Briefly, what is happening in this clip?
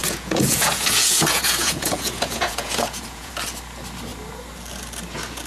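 Scissors snipping paper in quick runs of short cuts, with paper rustling and being shuffled.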